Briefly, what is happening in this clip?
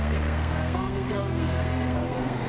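Paramotor engine and propeller running at a steady drone.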